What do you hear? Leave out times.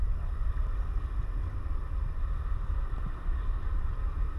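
Steady low rumble with a light hiss over it: the background noise aboard a boat on open water.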